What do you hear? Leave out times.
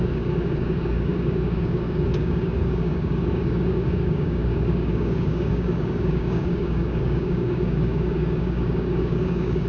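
Houghton Belair 2800 rooftop RV air conditioner running steadily: an even low hum with fan and airflow noise, heard from the cabin beneath it. A quiet unit, reading about 62 decibels at the ceiling vent.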